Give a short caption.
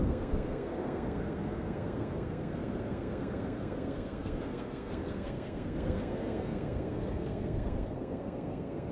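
Ocean surf washing up the beach, with wind noise on the microphone.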